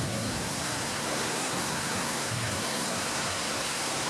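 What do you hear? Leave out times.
Heavy rain pouring steadily in a severe thunderstorm.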